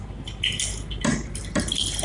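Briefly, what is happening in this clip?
Liquid swishing in a glass conical flask as it is swirled by hand during a titration, with several sharp clicks of glass.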